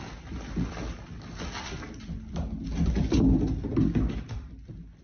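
Mini goldendoodle puppies playing: irregular scuffling and small knocks of paws and bodies on a hard floor, with a louder burst about three seconds in. The sound fades out near the end.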